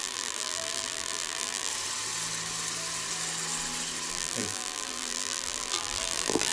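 Chopped onion and tomato frying in oil and ghee in a steel pot, sizzling steadily as ginger-garlic paste is stirred in with a steel spoon. A few clicks of the spoon against the pot in the second half.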